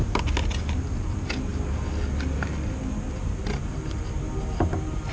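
Flat-blade screwdriver working at the plastic catches of a wiring-harness box in a car's engine bay: scattered light clicks and taps over a low steady hum.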